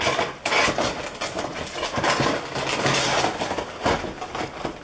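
A stiff clear plastic protector case and a cardboard Funko Pop window box being handled, giving irregular rustling, crinkling and clicking as the box is worked out of the case.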